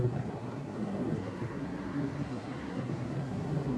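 Thunder rolling in a long, loud, steady rumble during a thunderstorm.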